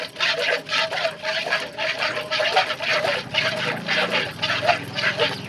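Cow being milked by hand into a steel bucket: milk squirts hissing into the pail in a steady rhythm, about three squirts a second.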